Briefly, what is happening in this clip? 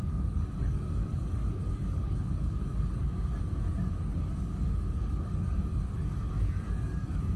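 Jet airliner cabin noise on final approach, heard from a window seat over the wing: a steady, loud rumble of engines and airflow with a constant whine.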